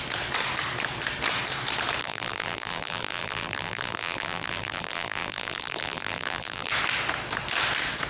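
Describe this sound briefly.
A group clapping hands together in a fast, steady, even rhythm.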